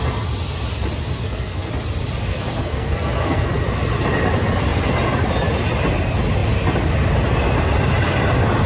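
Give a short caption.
A train rolling past.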